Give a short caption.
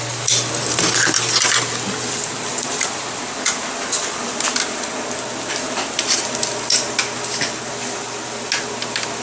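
Plastic toy race-track pieces clicking and clattering as they are handled and snapped together: irregular sharp clicks and knocks, some louder than others.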